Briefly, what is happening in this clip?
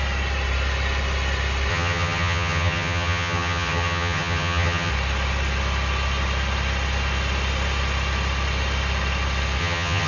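Diesel engine of heavy earthmoving machinery running steadily with a deep low hum.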